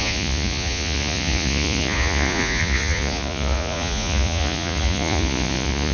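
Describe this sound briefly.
Wash mitt rubbing over a foam-covered car body, over a loud steady hiss with a low rumble underneath from the car-wash bay.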